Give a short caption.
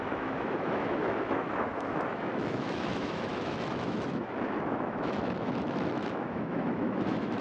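Wind rushing over the microphone of a camera on a moving motorcycle, with the Yamaha XTZ 750 Super Ténéré's engine running underneath.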